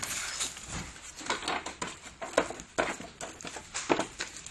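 Scattered light knocks and clicks with plastic-film rustling, from hand packing of a firework cake: cardboard tubes and a cake being handled and wrapped in clear film.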